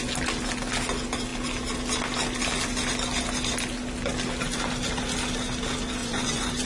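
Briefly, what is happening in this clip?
A spoon stirring a flour-and-water slurry into a simmering chicken pot pie filling in a large metal skillet, the thickening stage that turns the broth into gravy.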